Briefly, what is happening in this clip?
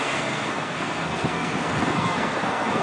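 A fire engine's motor and road noise grow louder as it pulls out.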